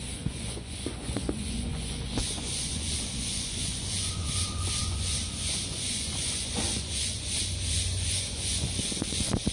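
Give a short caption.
Footsteps of a person walking over dry fallen leaves and dirt, a crunching scrape in a steady walking rhythm, with a steady low rumble of road traffic underneath.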